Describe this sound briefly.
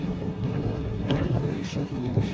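Wind buffeting the microphone over sea water washing and splashing against shoreline rocks.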